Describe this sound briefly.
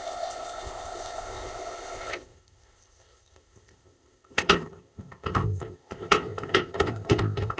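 Water rushing in a toilet cistern as it flushes and refills. The sound comes in several stretches that stop abruptly, with short silent gaps between them.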